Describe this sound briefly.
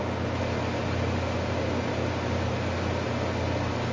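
Steady low mechanical hum with an even hiss, unchanging throughout.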